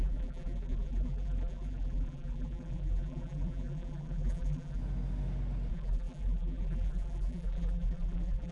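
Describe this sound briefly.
Semi truck's diesel engine running at low speed while the rig creeps through a parking lot and pulls into a spot, heard from the cab as a loud, steady low drone.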